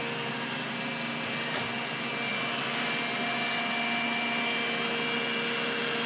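Robot vacuum cleaner running as it drives across the floor: a steady whir with a few held tones, a high whine among them.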